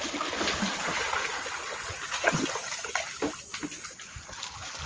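Water trickling and splashing around a bamboo raft as it is poled along, with a few short, sharper sounds about halfway through.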